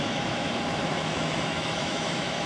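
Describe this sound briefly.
Airbus A319-112 airliner taxiing, its twin CFM56 turbofan engines running at taxi power: a steady, loud jet rumble with a constant whine on top.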